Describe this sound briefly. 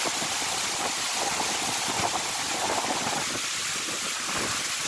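Torrential monsoon-style downpour: heavy rain falling steadily as an even, loud hiss on paving and garden plants.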